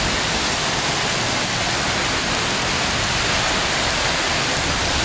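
Heavy rain pouring down onto a wet road, a steady, even hiss.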